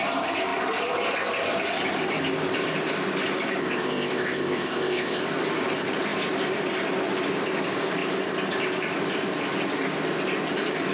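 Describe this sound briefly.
Liquid boiling and sizzling in a hot wok over a high gas flame: a steady rushing hiss.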